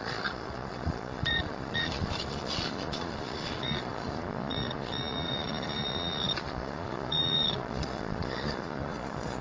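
Garrett Pro Pointer AT pinpointer beeping at one fixed high pitch: a few short beeps, then rapid pulsing for about two seconds near the middle and one more beep, as it sounds on a target in the dug sand. Scraping of hands digging through sand underneath.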